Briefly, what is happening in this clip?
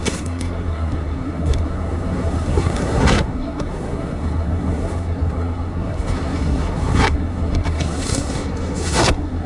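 Steady low background hum with a few scattered knocks.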